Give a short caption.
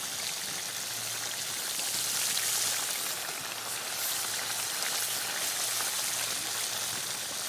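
Crabs frying in oil and masala in a pan: a steady sizzle with faint pops.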